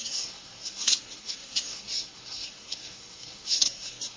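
Light clicks and scrapes of a Crop-A-Dile metal hole punch being turned over and handled, with a few sharper clicks about a second in and near the end.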